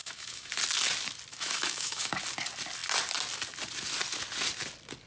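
Bubble wrap crinkling and crackling as it is pulled off a plastic tub, with two louder bursts of crackling about a half and three seconds in, dying away near the end.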